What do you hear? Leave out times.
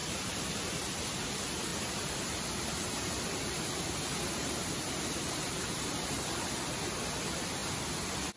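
The Rhine Falls' water rushing.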